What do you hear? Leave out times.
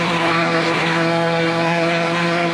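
Renault Clio Cup race car's four-cylinder engine heard from inside the cockpit, running hard at high revs with its pitch climbing slowly. The pitch steps suddenly several times at the gear changes.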